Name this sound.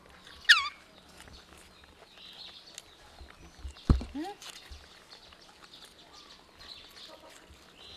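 animal call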